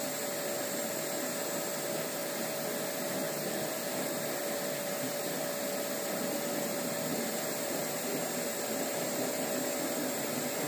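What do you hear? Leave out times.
Planetary concrete floor grinder polishing a concrete slab on resin diamond pads, running steadily together with its dust-extraction vacuum: a constant whining hum with a steady high tone.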